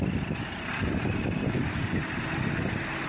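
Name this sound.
diesel engine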